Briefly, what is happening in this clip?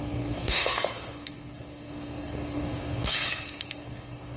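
CO2-powered BB revolver fired one shot at a time: about nine sharp pops.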